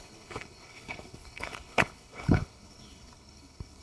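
Footsteps on gravel, a short crunch about every half second, faint.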